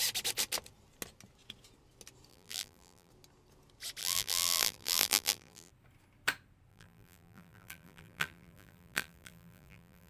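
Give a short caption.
Small cordless drill-driver running in about five short bursts, its motor whine rising and falling in pitch as it drives small screws. Light clicks and taps of parts being handled come in between.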